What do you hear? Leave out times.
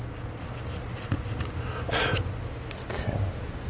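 A wood chisel paring hardened glue off a wooden rifle stock.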